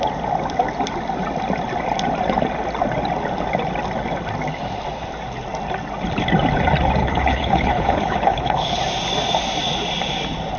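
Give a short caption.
Underwater sound of a scuba diver breathing through a regulator.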